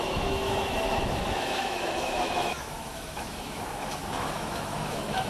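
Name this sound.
metro train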